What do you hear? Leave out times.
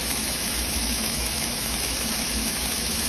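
Diced bell peppers and onion sizzling in sesame oil in a cast iron skillet as they cook down.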